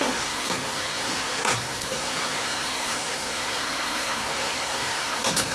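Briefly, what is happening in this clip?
Sliced bell peppers and onions sizzling in a frying pan as they are stir-fried.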